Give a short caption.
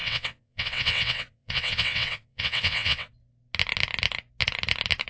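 Typing on a Geekzb Story65 R3 mechanical keyboard fitted with Zuoce Litchi Milk switches and GJ Jockey PBT keycaps.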